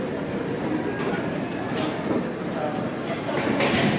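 Gym room noise with indistinct background voices and a couple of short sharp clicks, one about two seconds in and one near the end.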